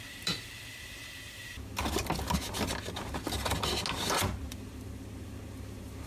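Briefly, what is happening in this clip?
A metal spoon stirring a thick chili seasoning in a stainless steel bowl, with scattered sharp clinks and soft scraping against the bowl.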